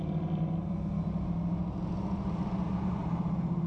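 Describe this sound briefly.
Sunbeam Tiger's Ford V8 engine running at a steady cruise, heard from on board.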